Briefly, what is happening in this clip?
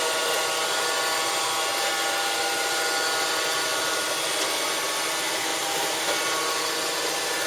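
Robot vacuum cleaner running, its motor and brushes giving a steady whine of several held tones over a hiss.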